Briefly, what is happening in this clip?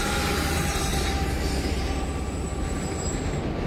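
Rolling noise of a passing freight train.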